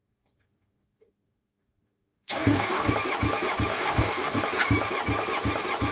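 Honda CB750 inline-four engine turned over on its electric starter without firing, its plug leads tied out of the way, cranking steadily with an even beat of compression pulses about four a second. It starts about two seconds in. This is a compression test on the number two cylinder, which reads low.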